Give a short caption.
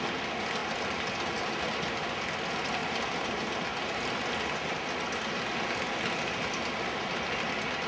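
O-gauge model train of heavyweight passenger cars rolling past on three-rail track: a steady rolling clatter of metal wheels on the rails.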